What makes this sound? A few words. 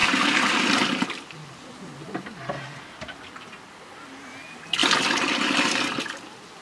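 pouring water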